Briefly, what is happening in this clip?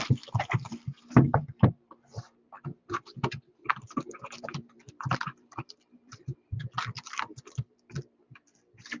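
2019 Topps baseball card packs and cards being handled as they are opened: irregular clicks and crinkling, rustling bursts of wrapper and card stock throughout.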